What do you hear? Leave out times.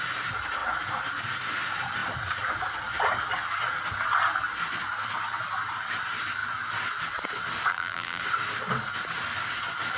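Water running from a tap into a bathtub with a steady rush, broken by splashes as a person moves in the shallow water among boots.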